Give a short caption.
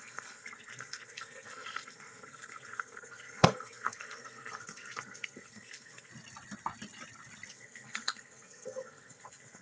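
Pasta and vegetables in tomato sauce simmering in a saucepan, with faint bubbling and scattered small pops, stirred with a wooden spoon.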